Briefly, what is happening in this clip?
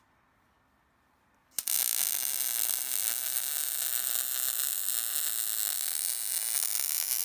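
Arc welding steel roll-cage tubing.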